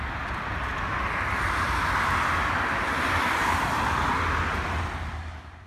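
Road traffic: a car passing on the road, its tyre and engine noise swelling to a peak about three and a half seconds in over a steady low rumble, then cutting off abruptly just before the end.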